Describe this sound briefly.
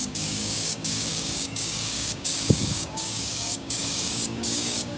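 Gravity-feed paint spray gun hissing with compressed air as paint is sprayed onto a car bumper.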